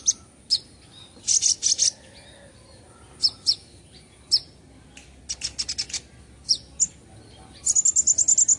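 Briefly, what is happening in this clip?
Kolibri ninja sunbird (konin) singing.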